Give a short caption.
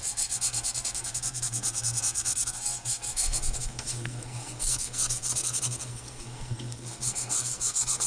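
Graphite pencil (Design Ebony) scratching and shading on sketchbook paper in repeated short strokes, over a steady low hum.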